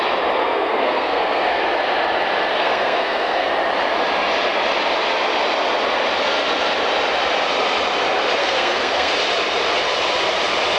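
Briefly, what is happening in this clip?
Airbus A319 airliner's jet engines running, a steady loud noise.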